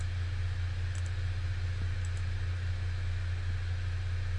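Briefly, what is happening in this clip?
Computer mouse clicking now and then, some clicks in quick pairs, over a steady low hum and faint hiss.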